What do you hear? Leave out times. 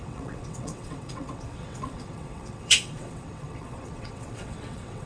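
Small scattered clicks and taps of a plastic Aqua-Leash stirrer knocking against a plastic Sea-Monkeys tank as the water is stirred.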